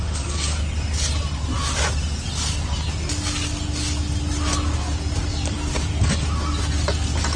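Outdoor ambience: birds chirping in short high calls over a steady low hum, with one sharp click about five and a half seconds in.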